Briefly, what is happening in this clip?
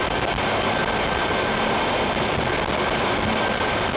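Loud, steady engine-room noise of a large two-stroke MAN B&W marine diesel main engine running, with a steady high whine over the roar.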